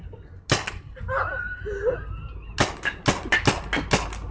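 Paintball gun firing sharp pops: one shot about a second in, then a quick string of about seven shots near the end. A short laugh or voice is heard between them.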